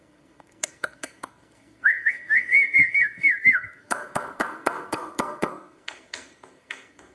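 Small caged songbird calling: a few sharp chips, then a warbled whistle lasting about two seconds, then a quick run of sharp chips over a lower held note, with scattered chips trailing off near the end.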